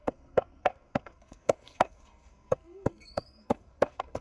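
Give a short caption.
Wooden pestle pounding ginger, garlic and salt in a wooden mortar.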